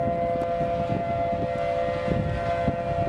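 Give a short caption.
Outdoor tornado warning siren sounding a steady two-note tone that holds without rising or falling, with wind buffeting the microphone underneath.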